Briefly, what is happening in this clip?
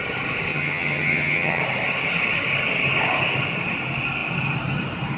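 1800mm vertical glass washing machine running.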